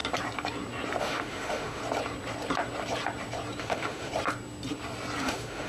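A spoon stirring thick cornmeal porridge in a stainless steel saucepan, with irregular soft pops and clicks from the thick, bubbling porridge and the spoon against the pan.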